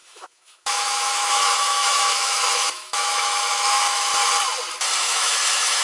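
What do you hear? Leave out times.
Metal lathe cutting a steel workpiece, boring out its centre. A few faint clicks come first.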